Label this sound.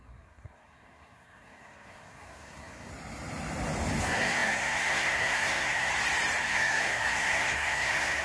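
train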